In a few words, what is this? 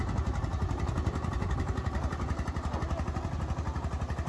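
tractor engine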